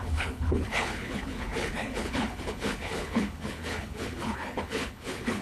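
Feet stepping and shuffling on a carpeted floor, with clothing swishing, as a man shadowboxes through fast punches and knee strikes. Two heavier thumps come at the start, about a second apart.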